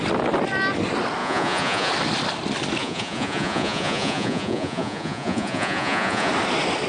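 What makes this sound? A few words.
waves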